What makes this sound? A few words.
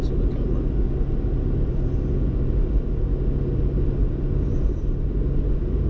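car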